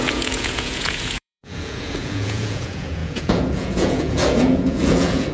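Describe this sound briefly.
Correction pen tip scraping and rubbing across rusty steel in irregular strokes as letters are drawn.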